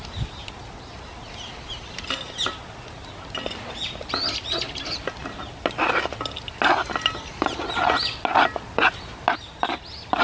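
A wooden utensil scraping and knocking against a wooden plate in a quick run of short, sharp strokes from about six seconds in. Small birds chirp faintly before that.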